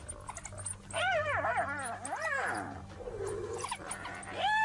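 High-pitched twittering and squealing calls from African wild dogs mobbing a spotted hyena: a run of short calls that rise and fall from about a second in, then a longer falling call near the end.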